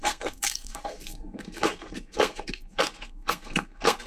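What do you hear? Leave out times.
Close-miked chewing of spicy braised seafood and mixed-grain rice.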